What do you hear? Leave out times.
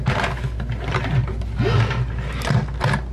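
Repeated sharp plastic clicks from the DX Cube Whale toy's white front push-button being pressed over and over, working the mechanism that makes the blue water-spout piece bob up and down.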